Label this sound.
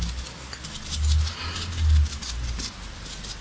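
paint sponge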